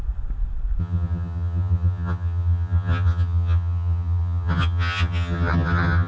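Handling noise: a run of knocks, bumps and rubbing as a camera is carried and repositioned, densest a little over four seconds in, over a steady low rumble.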